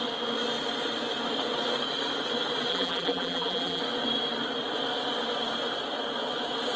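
Freight cars rolling past on steel wheels: a steady rolling rumble and rattle with a constant high tone over it.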